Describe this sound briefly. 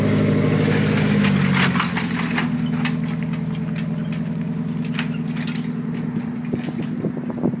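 Small tiller-steered outboard motor idling steadily.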